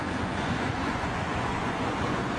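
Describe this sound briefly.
Steady city road traffic: cars and buses driving past on a multi-lane road.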